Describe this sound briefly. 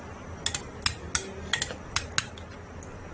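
Metal spoon stirring a thick yogurt, chili powder and ketchup mixture in a ceramic bowl, clicking against the bowl in a series of irregular sharp taps.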